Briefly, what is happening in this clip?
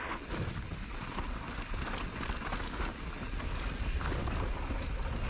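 Wind buffeting the camera microphone on a fast mountain-bike descent, with tyres crunching over loose dirt and the bike clattering over bumps.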